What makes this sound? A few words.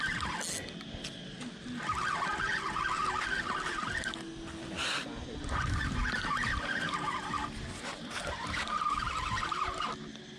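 fishing reel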